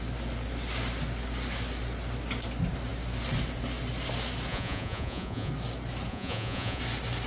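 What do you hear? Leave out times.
Hands kneading a soft yeasted flour dough in an enamel basin: steady rubbing and scuffing of dough and palms.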